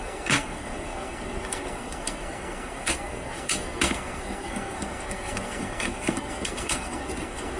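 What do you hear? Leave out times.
Scattered sharp clicks and small taps of a screwdriver and fingers on the plastic case of a D-Link Wi-Fi router.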